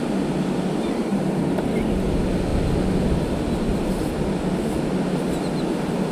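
Steady wind and surf noise on the beach, swelling slightly and easing again.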